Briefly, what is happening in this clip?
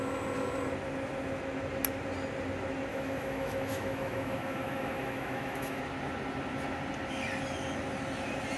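Steady electrical and mechanical hum of a powered-up Matsuura MC-760V vertical machining center standing at idle, with several constant tones and no axis movement.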